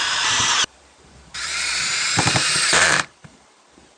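Cordless drill driving screws into a plywood panel joint: two runs of motor whine, each rising slightly in pitch, the first cutting off just under a second in, the second starting about one and a half seconds in and ending with a brief louder burst.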